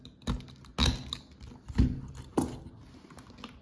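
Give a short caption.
A few sharp clicks and snips as a cutter trims the excess ends of Ethernet cable wires at a patch panel's punch-down block, with light rustling of the wires between them.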